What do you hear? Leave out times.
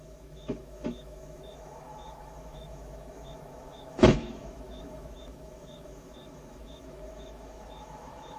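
A few sharp, separate knocks.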